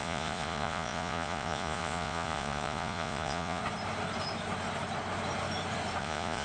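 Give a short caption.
Komatsu D65PX crawler bulldozer working under load, its diesel engine running loud and steady over the clatter of its steel tracks.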